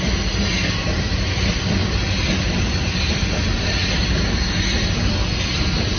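Steam locomotive standing on a gallows turntable: a steady low rumble with an even hiss over it, no distinct strokes or tones.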